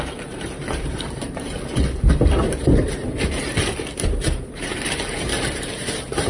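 Plastic poly mailer crinkling and tearing as it is ripped open by hand and pulled off a cardboard shoebox, in irregular rustles with the loudest one about two and a half seconds in.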